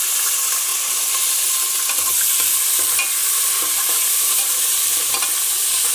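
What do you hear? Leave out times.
Sliced onions sizzling in hot oil with roasting coriander seeds, mustard seeds and curry leaves in a pressure cooker pot, a steady frying hiss. A metal ladle stirs them, scraping and knocking lightly against the pot a few times.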